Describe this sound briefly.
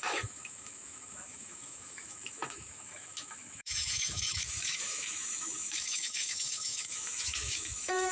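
Chopped taro sizzling in a metal wok over a wood fire, with a steady hiss.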